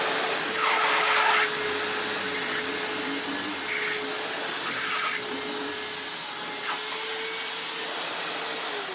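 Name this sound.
vacuum cleaner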